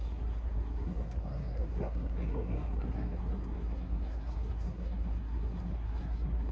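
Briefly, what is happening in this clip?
Outdoor city ambience: a steady low rumble of street noise.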